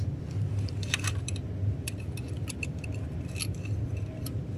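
Light, irregular metallic clicks and clinks of a diesel injector and its sealing washer being handled and fitted into the cylinder head of a Mitsubishi 4D56 engine, over a low steady hum.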